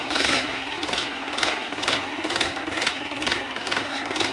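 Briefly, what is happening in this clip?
Mahindra 585 DI tractor's four-cylinder diesel engine running.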